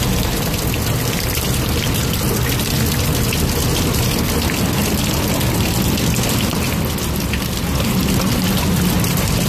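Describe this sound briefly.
Steady rain, its drops ticking sharply close to the microphone, while a Blue Bay Shepherd chews a raw fish.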